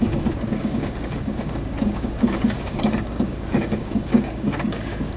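Pickup truck driving slowly, heard from inside the cab: a steady engine drone with uneven low thumps a few times a second.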